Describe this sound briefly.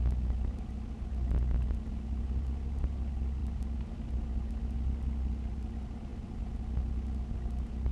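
Concrete-brick-making machinery running.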